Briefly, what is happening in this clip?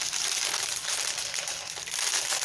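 Clear plastic packaging crinkling and rustling in irregular crackles as it is handled and pulled open.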